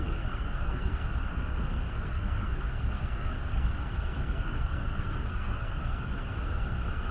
far frogs
愛知 豊田 frog